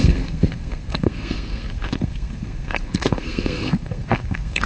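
A person chewing a mouthful of toast topped with a homemade vegan cheese spread: faint, irregular small clicks as the bite is worked in the mouth.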